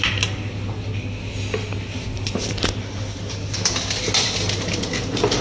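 Scattered light clicks and knocks as a key card goes into a hotel room's wall power slot and someone walks in handling things, with the sharpest click about half a second in. A low steady hum runs underneath.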